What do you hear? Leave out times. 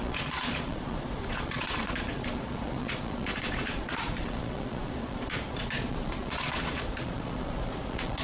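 Typing on a computer keyboard: irregular runs of key clicks with short pauses, entering a long package-install command in a terminal.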